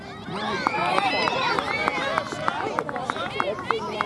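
Sideline spectators at a youth soccer game calling out and cheering, several voices overlapping with no clear words, and a quick run of hand claps in the second half.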